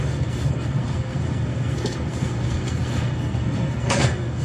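Cardboard boxes and packing being handled, with short rustles near the start and a louder rustle about four seconds in, over a steady low hum.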